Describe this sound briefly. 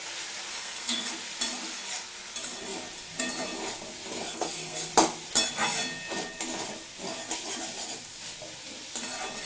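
Chopped spinach and potatoes sizzling in mustard oil in a metal kadai, with a flat metal spatula scraping and clacking against the pan as the greens are stirred and turned.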